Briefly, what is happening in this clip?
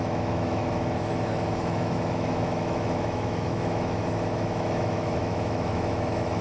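Steady drone of a Mooney single-engine light aircraft's piston engine and propeller in flight, heard from inside the cabin, holding an even pitch and level throughout.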